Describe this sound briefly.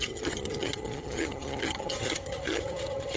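Hard clear ice being bitten and crunched between the teeth.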